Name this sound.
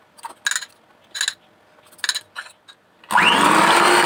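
hand mixer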